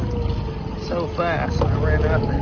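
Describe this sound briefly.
Jon boat's outboard motor running at speed with the rush of wind and water.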